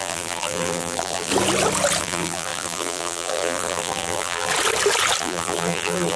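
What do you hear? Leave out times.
Shallow stream water splashing and sloshing around a person wading through it and sweeping a hand under the surface.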